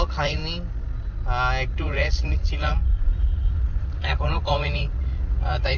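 A man talking inside a moving car, over the car's steady low rumble of engine and road noise in the cabin.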